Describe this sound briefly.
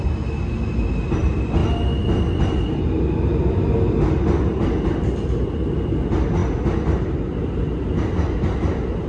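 Stainless-steel New York City subway train pulling out of the station.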